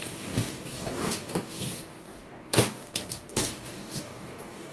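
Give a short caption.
Scattered knocks, clicks and clatters of things being handled at a workbench, over a faint steady hum.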